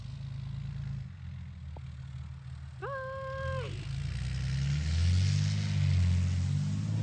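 Pickup truck engine running and revving as the truck drives across snow, louder from about four and a half seconds in. One short horn honk about three seconds in.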